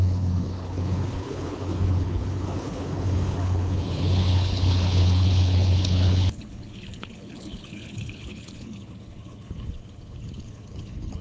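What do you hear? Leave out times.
Suzuki 300 outboard engine running steadily.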